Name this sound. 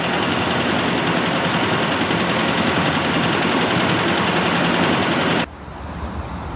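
water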